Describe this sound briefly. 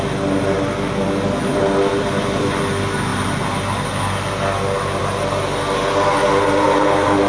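Firefighting helicopter hovering low over the sea with a water bucket slung beneath it, its rotor beating steadily over a constant engine hum.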